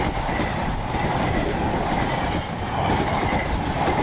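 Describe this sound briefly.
A CC206 diesel-electric locomotive runs past close by, hauling a passenger train of stainless-steel cars whose wheels rumble and clack over the rail joints.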